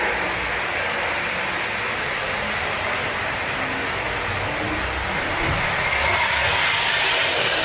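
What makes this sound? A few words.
model train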